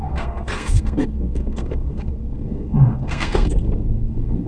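Handling noise from a plastic action figure being turned in the hands and freed from its wire ties: a short rustle in the first second, then scattered small clicks and taps.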